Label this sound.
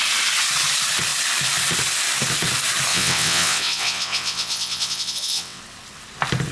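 frying pan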